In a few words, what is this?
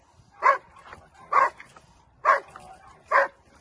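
dog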